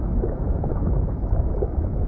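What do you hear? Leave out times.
Underwater ambience.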